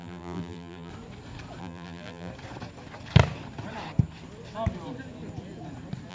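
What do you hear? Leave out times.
Outdoor volleyball rally.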